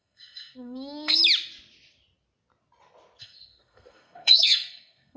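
Indian ringneck parrot (rose-ringed parakeet) calling in shrill screeches. About half a second in, a lower note rises and breaks into a sharp falling screech. A second screech comes past the middle, and near the end another rising note starts toward a screech.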